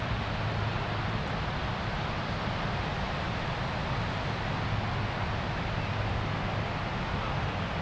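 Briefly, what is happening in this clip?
Surf on a sandy beach: sea waves breaking and washing in, heard as a steady, even rush with a low rumble underneath.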